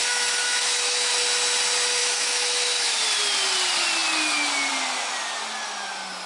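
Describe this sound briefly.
Electric plunge router running at full speed with a steady high whine while cutting into wood.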